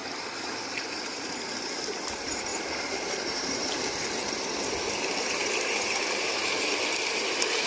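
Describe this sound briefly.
Gauge 3 model trains running on the track: a steady rolling noise of wheels on rail that grows steadily louder as the trains come close.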